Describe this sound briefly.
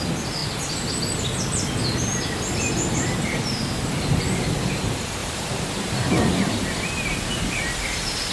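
Outdoor ambience of low rumbling.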